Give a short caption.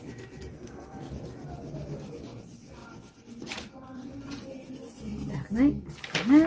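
Wax crayon rubbed back and forth on drawing paper in quick, dry scratchy strokes.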